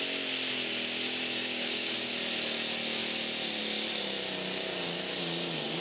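Super stock pulling tractor's engine running hard at high revs with a strong hissing rush over it. Its pitch sinks slowly through the second half and wavers up and down near the end.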